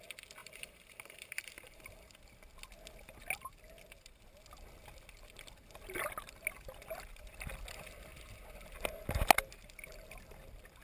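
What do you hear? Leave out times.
Water gurgling and sloshing around the camera.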